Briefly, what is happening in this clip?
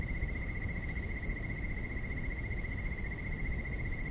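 Night insect chorus: several steady, high-pitched trills at different pitches, over a low hiss.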